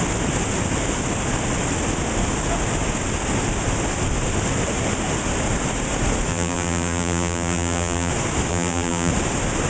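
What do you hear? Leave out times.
River water rushing over rocks and small cascades close to the microphone, a steady, loud wash of noise.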